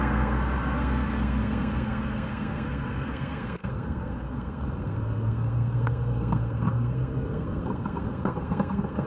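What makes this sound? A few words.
vehicle engine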